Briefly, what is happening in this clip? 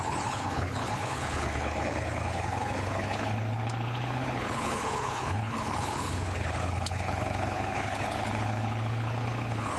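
In-cab sound of a Scania 164L 580's 16-litre V8 diesel pulling away under load, its deep drone climbing and breaking off several times as it shifts up through the gears.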